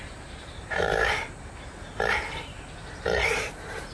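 Saint Bernard puppy grunting with a bowling pin held in its mouth: three short grunts about a second apart.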